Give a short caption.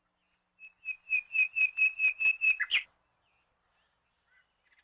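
Songbird singing.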